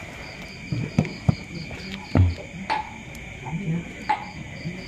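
Night chorus of crickets and frogs: a steady high insect trill with a faster pulsing chirp above it. A few short, louder sounds break in through the middle.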